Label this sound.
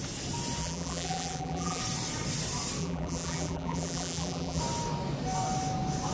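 chime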